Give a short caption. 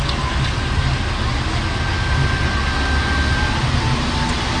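Steady low rumble of an intercity bus's engine and running gear heard from inside the passenger cabin as the bus rolls slowly along.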